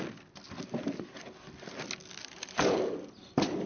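Sheet of polycarbonate being peeled and flexed off the silicone sealant glued to a solar panel, giving several short noisy bursts as it tears free, with a sharp crack about three and a half seconds in.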